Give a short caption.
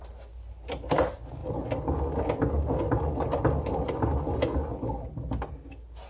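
Hand-cranked Victrola phonograph being wound.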